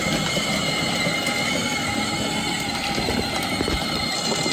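Kids' ride-on tractor with upgraded 24-volt electric motors driving over asphalt: a steady whine from the motors and gearing over the rolling noise of its tracked wheels, with a few scattered clicks.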